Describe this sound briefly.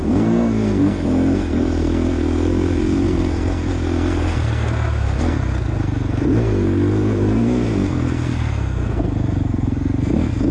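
Dirt bike engine being ridden along a trail, revving up and falling back over and over as the throttle is worked and gears change.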